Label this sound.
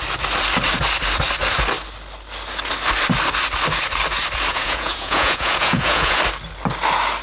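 cloth wiping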